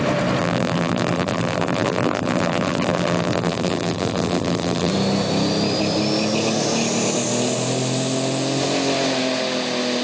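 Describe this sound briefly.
Turbocharged diesel engine of a John Deere light pro stock pulling tractor at full throttle under load.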